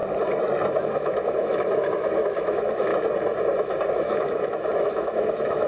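Large wheel turning under a running dog, with a steady rumbling rattle.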